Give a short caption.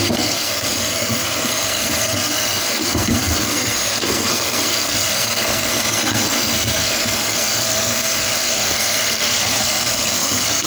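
Kitchen faucet running into a pot of live blue crabs in a stainless steel sink, the water splashing steadily as the crabs are rinsed.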